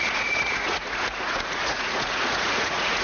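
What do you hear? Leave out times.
Audience applauding loudly.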